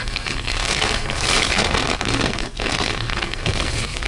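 A large paper mailing envelope crinkling and rustling as it is opened and handled: a run of quick crackles, busiest about one and a half seconds in.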